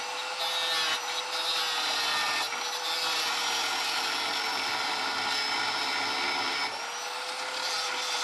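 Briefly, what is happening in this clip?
Angle grinder with a worn-down cutting disc cutting into the heads of a ball joint's fixing bolts on a steel suspension arm. The motor runs continuously, its pitch sagging as the disc bites under load and picking up again, over a steady rasp of grinding.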